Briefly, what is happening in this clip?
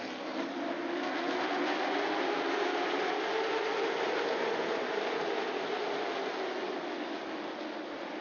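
A pack of late model stock cars' V8 engines running together around a short oval.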